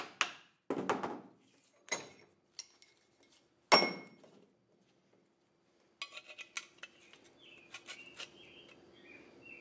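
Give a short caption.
Hammer striking a small metal patch plate against a steel grill burner tube held in a bench vise, shaping the patch around the tube to cover a rust hole.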